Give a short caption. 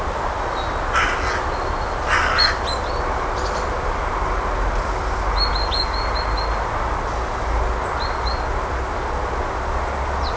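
Distant bird calls over a steady outdoor background.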